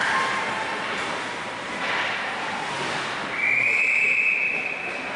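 Ice hockey referee's whistle blown once, a single steady high blast of about a second and a half starting past the middle, over a steady noisy rink background; the blast stops play.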